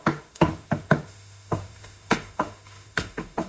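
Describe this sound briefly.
A wooden spatula knocking against a non-stick frying pan as it chops through and turns pieces of omelette: quick, irregular sharp knocks, some in pairs.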